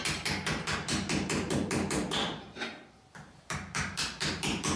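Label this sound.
hammer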